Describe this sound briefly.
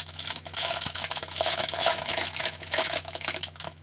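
Foil wrapper of an Upper Deck hockey card pack being torn open and crinkled as the cards are pulled out. Irregular crackling throughout.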